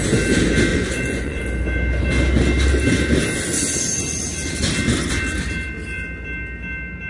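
Amtrak California bilevel passenger cars rolling past on the rails with a rumble and rattle of wheels. The sound fades away after the last car clears, while a few steady high ringing tones linger.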